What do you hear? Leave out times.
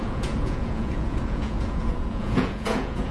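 Steady low rumble and machinery hum of a container ship labouring in a heavy storm.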